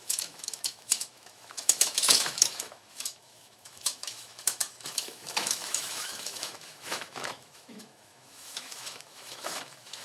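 Segmented tent poles being fitted together by hand: irregular light clicks and rattles as the sections knock and slot into each other.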